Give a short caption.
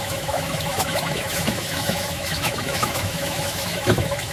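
Water trickling.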